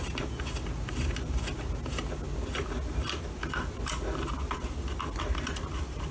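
Small screwdriver unscrewing a tiny screw from a laptop hard drive enclosure: faint, irregular clicks and ticks as the tip works in the screw head.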